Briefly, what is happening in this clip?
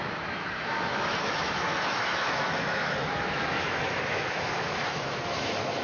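Boeing 747-400F freighter's four turbofan engines passing close on final approach.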